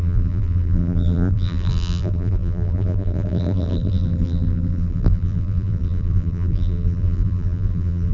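Small birds chirping in short repeated high notes, in a few clusters, over a steady low rumble.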